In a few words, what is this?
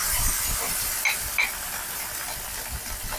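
eggs sizzling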